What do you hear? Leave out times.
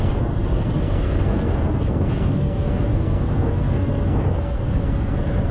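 Honda CG 125's single-cylinder four-stroke engine running at a steady pace while riding, with wind rushing over the microphone.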